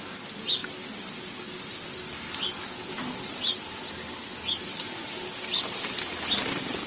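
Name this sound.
house sparrow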